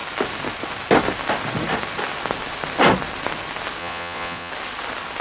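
A car door clicking and then shutting with a thump about two and a half seconds in, over the steady hiss of an old film soundtrack.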